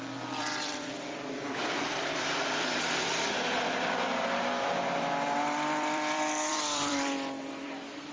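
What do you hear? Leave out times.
Race car engines at speed, several cars passing one after another, each engine note rising and falling in pitch as it goes by, with loud swells between quieter moments.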